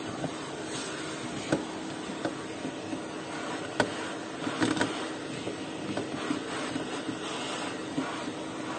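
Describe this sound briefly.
Vacuum cleaner running steadily with a constant hum, with frequent short clicks and knocks as its hose nozzle works over a rubber car floor mat.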